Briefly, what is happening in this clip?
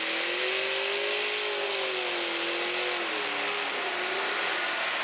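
Pulling pickup truck's engine running at high revs under load as it drags the sled.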